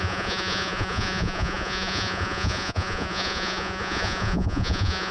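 A vehicle engine running steadily under a rushing noise while a car is dragged backward by a chain hooked to its wheel.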